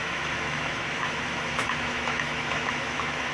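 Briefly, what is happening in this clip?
Scattered light clicks and taps of a thin stick working against a plastic funnel and plastic ice candy bags, over a steady hum from an electric fan.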